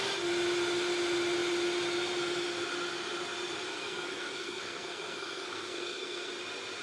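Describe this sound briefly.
Vitamix blender motor running steadily, blending ice, cucumber and leafy greens into a smoothie.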